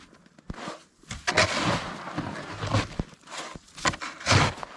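Snow shovel scooping and scraping deep snow off a buried table, in several short strokes about a second apart.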